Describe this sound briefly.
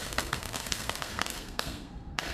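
A traqui-traqui, a string of small firecrackers, going off on the street.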